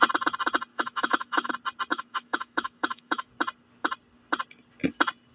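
Spin-the-wheel app ticking through a phone speaker as its on-screen prize wheel spins. The clicks come quickly at first and slow steadily to a few widely spaced ticks as the wheel coasts toward a stop.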